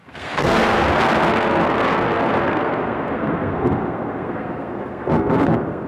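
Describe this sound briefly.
Thunder.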